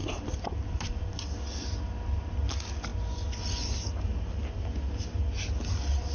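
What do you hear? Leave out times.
Paper timetable leaflets being handled and shuffled: scattered light clicks and short rustles over a steady low rumble.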